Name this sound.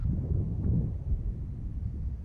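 wind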